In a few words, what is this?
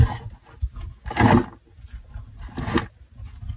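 digging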